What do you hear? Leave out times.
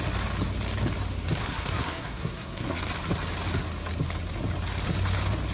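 Rain falling.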